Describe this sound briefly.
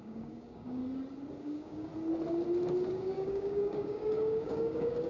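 Electric train pulling away from a station: the traction motors' whine climbs steadily in pitch as the train accelerates, over the rumble of the car, heard from inside the carriage and growing louder.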